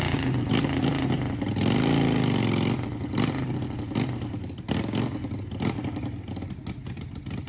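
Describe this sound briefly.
Car engines running and revving, with scattered sharp clicks.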